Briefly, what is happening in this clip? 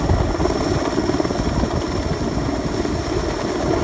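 Sikorsky S-64 Skycrane heavy-lift helicopter hovering with a transmission-tower section slung beneath it. Its rotor noise and twin turbines run steadily throughout, with a constant high turbine whine over the steady rotor noise.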